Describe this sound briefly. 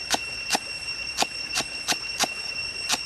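Cleaver chopping vegetables on a wooden chopping block.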